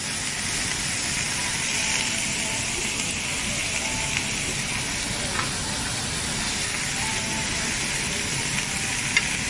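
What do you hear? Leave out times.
Meat and vegetables sizzling steadily on a cast iron jingisukan dome grill plate.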